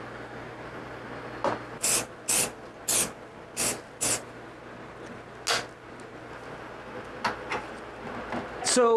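Black plastic hose adapter being pushed and twisted into the end of a corrugated dust-collection hose: a run of about seven short scraping rubs of plastic on plastic, between about one and a half and five and a half seconds in, with one more a little later.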